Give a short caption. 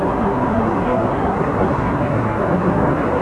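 Steady outdoor background rumble and hiss, even throughout.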